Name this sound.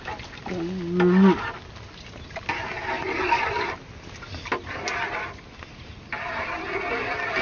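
stirring spoon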